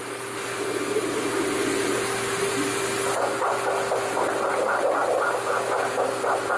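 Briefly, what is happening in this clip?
Doppler audio from a veterinary ultrasound machine scanning a pregnant French bulldog: a steady hiss.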